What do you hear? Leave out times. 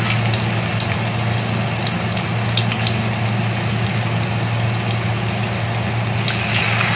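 Batter-coated banana pieces frying in hot oil in a pan: a steady sizzle with scattered small pops and crackles.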